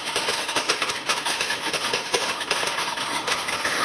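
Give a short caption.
Fruit machine's coin hopper paying out a win.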